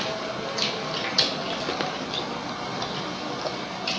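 A child eating rice and fried fritters by hand: a few light clicks and smacks from eating, spaced irregularly, over a steady faint background hum.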